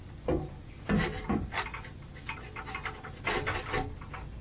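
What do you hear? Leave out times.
Exhaust pipe being worked into place, the pipe end pushed onto a flared pipe end.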